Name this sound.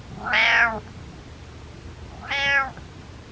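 cat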